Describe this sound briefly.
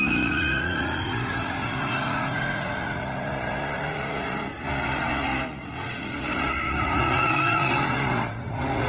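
A lowered pickup truck doing donuts: the engine held at high revs, rising and falling, while the spinning rear tyres squeal continuously on concrete.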